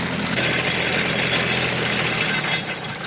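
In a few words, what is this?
tractor engine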